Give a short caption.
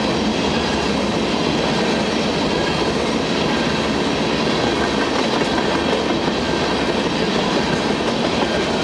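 Coal train hopper cars rolling past close by: steel wheels running on the rails in a steady, unbroken rumble, with faint steady ringing tones over it.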